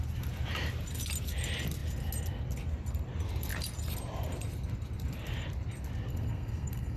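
Dog collar tags jingling faintly a few times as a dog moves about, over a low steady rumble.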